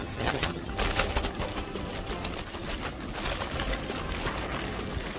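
Bicycle tyres rolling over a dirt and gravel road, with irregular crackling from stones and the bike rattling, over a steady low rumble.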